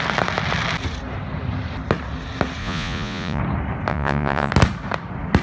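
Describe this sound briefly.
Aerial fireworks going off.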